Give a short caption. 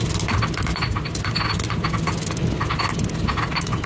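Stone pestle pounding garlic cloves in a stone mortar.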